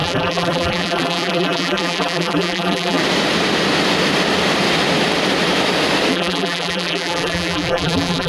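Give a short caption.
Ocean surf breaking and washing in, a steady rushing.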